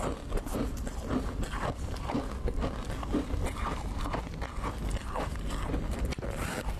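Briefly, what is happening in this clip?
Packed freezer frost scraped and crunched close to the microphone: a dense, continuous run of crackles and scratches.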